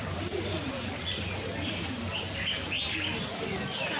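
Garden birds chirping: a cluster of short, high calls, mostly between about one and three and a half seconds in. A dove cooing lower down near the start.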